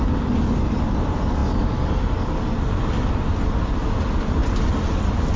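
Steady engine drone and tyre road noise heard inside the cabin of a coach bus under way.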